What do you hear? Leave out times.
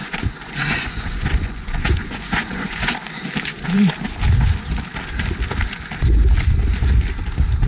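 A trail runner's breathing and footsteps on a dirt trail on a climb, with wind rumbling on a handheld camera's microphone in stretches.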